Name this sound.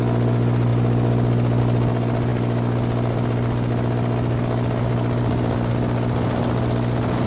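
snowplane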